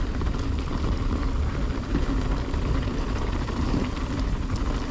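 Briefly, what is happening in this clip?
Mountain bike riding down rough singletrack: wind buffeting the microphone, with a steady rumble of tyres on the trail and scattered rattling clicks from the bike.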